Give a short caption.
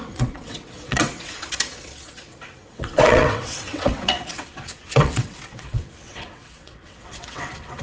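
Small clicks, taps and scrapes of wires being handled and a screwdriver working the screw terminals on an alarm keypad's circuit board.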